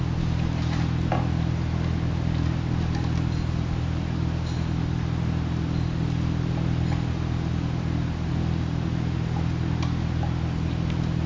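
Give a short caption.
Steady low machine hum with no change in level.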